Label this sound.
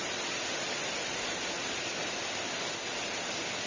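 rain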